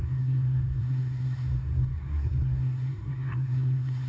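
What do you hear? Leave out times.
Outboard motor on a small aluminium boat running fast across chop: a loud, steady low drone with an uneven rumble beneath it as the hull throws spray.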